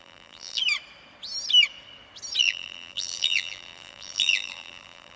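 A bird calling five times, about once a second, each call a short note that slides downward in pitch.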